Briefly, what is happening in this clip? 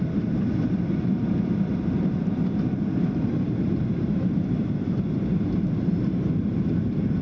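Steady cabin noise inside a Boeing 737-700 in flight with its flaps extended: the rush of airflow and the drone of its CFM56 engines. Faint whining tones come and go over it.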